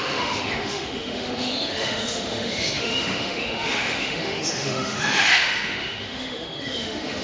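Many caged parrots and other show birds chirping and calling over a steady low hubbub, with one louder call about five and a half seconds in.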